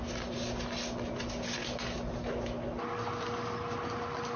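Paper card and booklet being handled and slid into a leather camera bag's pocket: soft paper rustles and small taps and clicks.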